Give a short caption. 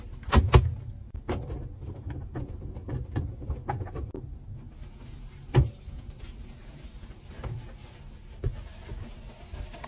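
Rubber-gloved hand rubbing and scrubbing a wet paste of powdered cleanser around a basin, with irregular scrapes and sharp knocks.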